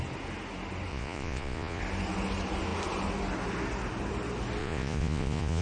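Steady low hum and rumble of background noise, growing a little louder near the end.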